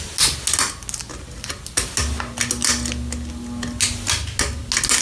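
Hunter Sea Air ceiling fan's pull-chain speed switch clicking and its chain rattling as it is pulled to medium speed, in two bursts of clicks. About one and a half seconds in, the motor settles into a faint steady hum, a bit of a hum that this fan has.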